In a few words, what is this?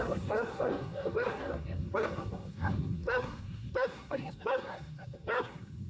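dog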